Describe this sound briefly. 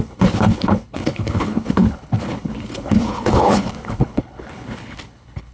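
Handling noise.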